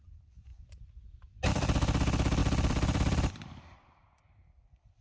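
AR-15 rifle with a Rare Breed FRT-15 forced reset trigger firing a rapid string of shots for about two seconds. The trigger resets itself after each shot, so the fire comes as fast as full auto. The string stops suddenly, and the echo fades off the range.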